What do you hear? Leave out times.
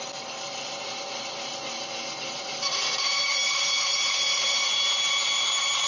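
Bandsaw cutting a printed circuit board panel into small boards: four stretches of a louder, high-pitched cutting whine as the blade goes through the board, with the saw running freely in between.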